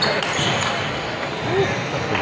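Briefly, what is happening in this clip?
Table tennis ball clicking off rubber paddles and the table in a rally, a few sharp hits at uneven intervals, over a steady murmur of background voices.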